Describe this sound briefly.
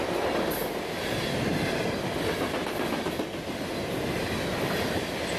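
Union Pacific freight train passing close by at speed.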